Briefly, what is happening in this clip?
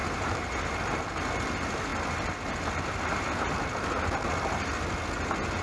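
Steady low rumble of a vehicle moving along a road, with no change in pace.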